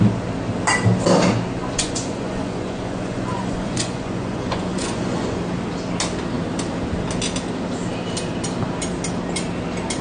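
Kitchen utensils clinking and knocking against a pot and dishes while the soup is handled: a cluster of louder knocks about a second in, then a run of light ticks near the end, over a steady low hum.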